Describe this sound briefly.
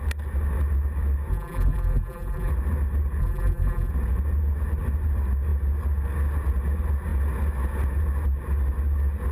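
Steady, loud wind rumble buffeting the microphone of a handlebar-mounted camera on a road bike riding at speed, with road noise underneath.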